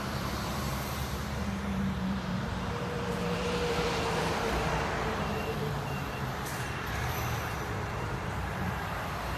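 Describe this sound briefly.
Highway traffic.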